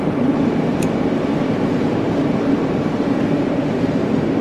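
A machine running with a steady, unchanging drone and a low hum, with a faint click about a second in.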